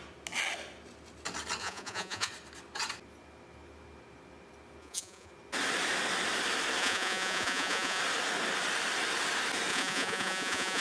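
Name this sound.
file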